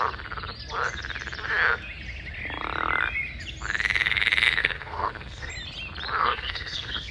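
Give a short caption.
Frogs croaking in a pond.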